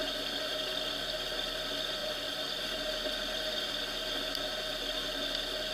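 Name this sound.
engine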